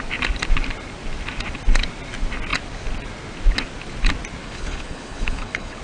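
Footsteps crunching through dry fallen leaves on a forest floor: an uneven series of crisp crunches, about one or two a second.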